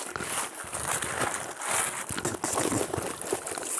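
Wet gill net being hauled by hand out of the water into a small boat, with irregular splashing, water spilling off the mesh, and short knocks against the boat.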